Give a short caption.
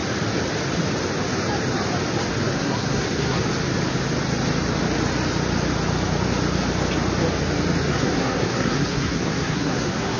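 Floodwater pouring over a dam embankment under construction: a steady rush of flowing water.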